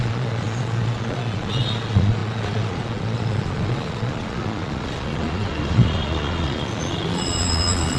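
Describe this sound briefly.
Street traffic: a steady rumble of passing vehicles.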